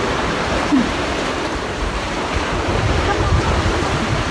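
Sea surf washing over shoreline rocks: a steady rushing noise, with low rumbles of wind on the microphone.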